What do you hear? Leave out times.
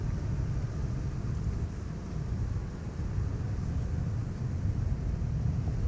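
Wind buffeting the microphone in an uneven low rumble, over a Toyota 4Runner's 4.0-litre V6 running at low revs as the SUV crawls over a dirt mound.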